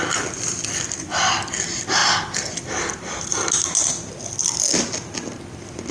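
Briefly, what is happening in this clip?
Close-up crunching and chewing of Doritos tortilla chips, an irregular run of sharp crisp bites.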